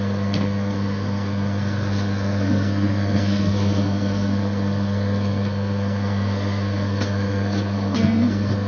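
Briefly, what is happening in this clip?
Electric mochi maker's motor running with a steady low hum as it kneads steamed glutinous rice into mochi, with a few faint clicks.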